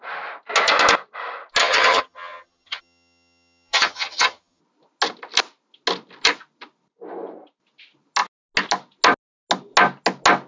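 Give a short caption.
Small magnetic balls clicking and snapping together in quick runs of sharp clicks, with a few short rattles between, as pieces are being assembled.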